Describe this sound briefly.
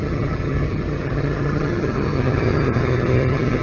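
Can-Am Outlander 570 ATV's V-twin engine running steadily as the quad is ridden along, a low even drone with only slight changes in pitch.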